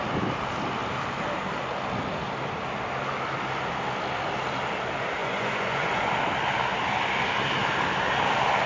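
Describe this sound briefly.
Steady jet aircraft noise at an airport: a continuous rushing sound with a faint low hum underneath, holding at an even level.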